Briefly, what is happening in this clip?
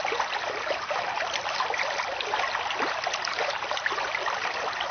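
Shallow stream running and trickling steadily.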